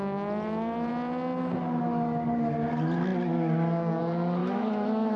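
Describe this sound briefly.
Front-wheel-drive race car's engine held at high revs, its pitch rising and falling as the driver works the throttle.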